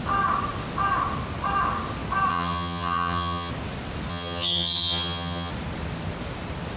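A bird calling five times in a quick, even series, then one brief higher call about four and a half seconds in.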